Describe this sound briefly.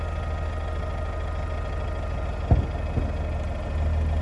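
Mack LEU garbage truck's engine idling steadily.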